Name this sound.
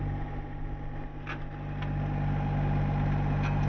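tractor engine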